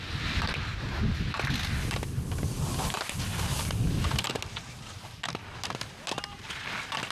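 Alpine skis carving and scraping over hard snow, with sharp clacks scattered through the run. A low rumble runs under it and drops away about four seconds in.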